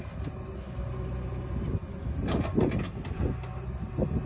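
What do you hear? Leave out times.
JCB 3DX backhoe loader's diesel engine running steadily under load while its backhoe bucket digs into a soil pile.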